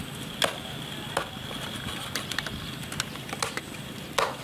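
Sharp clicks of a small knife cutting into a small piece of food held in the hand: four loud, irregularly spaced clicks and a few fainter ones, over a steady low background noise.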